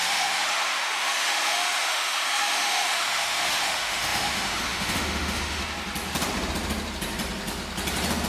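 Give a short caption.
1938 AJS 38/22 racer's 350cc single-cylinder overhead-valve engine, burning methanol, being started on an electric roller starter under the rear wheel and running.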